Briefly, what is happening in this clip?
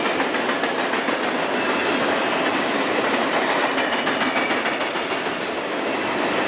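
Mixed freight train cars rolling past at trackside, a steady rumble and clatter of steel wheels on the rails.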